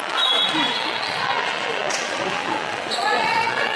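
Many voices talking and calling out in an echoing indoor sports hall, with brief high squeaks of athletic shoes on the court floor and a sharp knock about two seconds in.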